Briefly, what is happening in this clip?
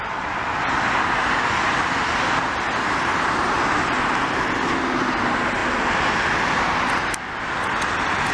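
Steady highway traffic noise: cars and trucks passing close by at speed, with continuous tyre roar on the road surface.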